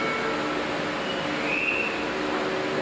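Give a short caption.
Steady mechanical hum and whir of a stopped electric train's onboard equipment, heard from the driver's cab.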